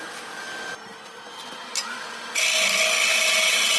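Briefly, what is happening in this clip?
Bowl gouge cutting the inside of a spinning maple bowl on a wood lathe.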